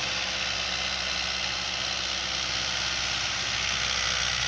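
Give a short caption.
Fiat 640 tractor's diesel engine running steadily under load as it pulls a cultivator through the soil.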